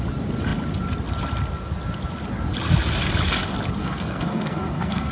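Water sloshing and splashing as someone wades barefoot through shallow muddy water, with a louder splash about three seconds in.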